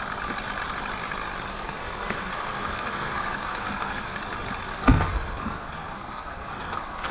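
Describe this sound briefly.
Chainsaw running steadily at a low, even speed while a trunk is cut down in sections from the top.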